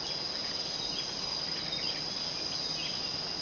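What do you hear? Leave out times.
Tropical rainforest insect chorus: a steady, unbroken high drone in two bands.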